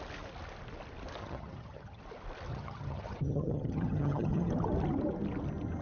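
Sea water churning and fizzing around a diver who has just dropped in from an inflatable boat. About three seconds in it gives way suddenly to a louder, low, muffled rumble, as heard underwater.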